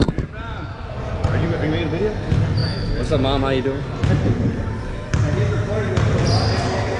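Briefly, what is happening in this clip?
A basketball bouncing on a hardwood gym floor at irregular intervals, under the overlapping voices of players calling to each other, all ringing in a large gymnasium hall.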